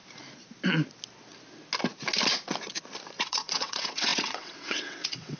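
Handling noise of plastic fire alarm devices and the phone being moved about: a short rustle about a second in, then from about two seconds on a dense run of clicks and clattering, loudest just after the start of that run.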